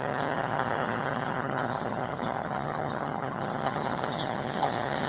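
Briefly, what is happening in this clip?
A fire truck's diesel engine runs steadily at a low hum under a dense, even rushing noise, with a few scattered knocks.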